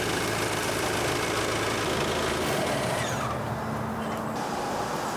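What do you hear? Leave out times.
Outdoor ambience: a steady rushing noise with a low hum underneath, and small birds chirping.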